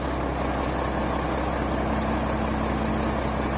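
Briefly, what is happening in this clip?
1999 Mack CL713 logging truck's diesel engine running steadily while it drives the loader crane's hydraulics as the boom is swung and folded.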